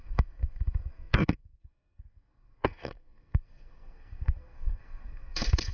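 Sharp pops and knocks of airsoft pistol shots and hurried footsteps in a small plywood room, with a short lull about two seconds in and a loud cluster of shots near the end.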